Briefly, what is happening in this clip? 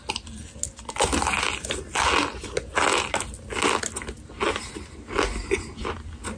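Chunks of compressed cornstarch snapping and crunching between the teeth, recorded close up.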